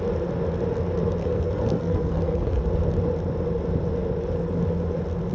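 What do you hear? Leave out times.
Steady wind rush and tyre-on-road noise on a bike-mounted action camera's microphone while a road bike is ridden at speed.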